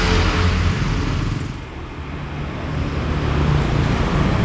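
Road traffic passing close by on a busy street, with engines running. It eases off briefly about two seconds in, then builds again as more vehicles come past.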